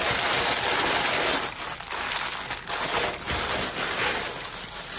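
Plastic poly mailer bag crinkling and rustling as it is handled and a hand reaches inside to pull out the contents.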